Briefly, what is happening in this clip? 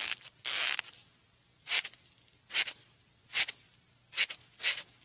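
A series of short scratchy noises: two longer ones.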